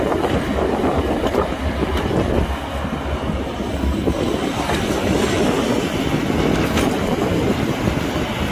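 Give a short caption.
Caterpillar hydraulic excavator working: diesel engine running steadily under load, with an irregular metallic clatter over it.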